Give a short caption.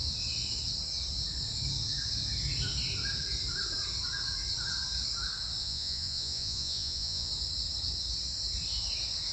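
Steady high-pitched insect chorus of crickets or cicadas, unbroken throughout.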